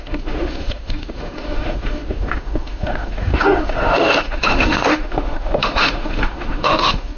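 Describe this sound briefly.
Slurping and chewing of thick, spicy fire chicken noodles (Samyang Buldak) eaten with chopsticks: wet mouth sounds and smacks in short, irregular bursts.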